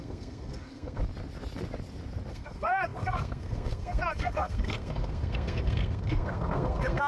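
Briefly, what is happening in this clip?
Wind buffeting the phone's microphone in gusts, a rough low rumble throughout.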